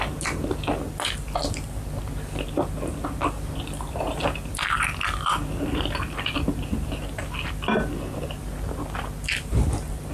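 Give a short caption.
Close-miked chewing and mouth sounds of a person eating rice, chicken fillet and sautéed mushrooms by hand, with irregular sharp clicks and smacks.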